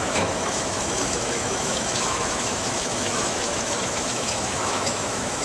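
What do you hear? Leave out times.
Steady rushing hiss of liquid spraying and splashing in a milk tanker's stainless steel hose cabinet.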